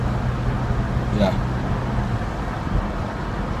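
Car cabin noise while driving: a steady low engine and road hum with an even rumble. The hum's note drops away a little over halfway through.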